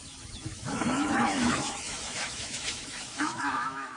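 Cape buffalo calling: one long, low call starting about a second in, then a shorter call near the end.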